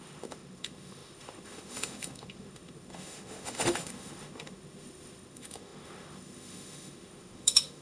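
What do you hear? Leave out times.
A person eating milk-soaked cinnamon-toast-style cereal from a bowl with a spoon: scattered sharp clinks of the metal spoon against the bowl and bouts of chewing and crunching, over a faint steady hum.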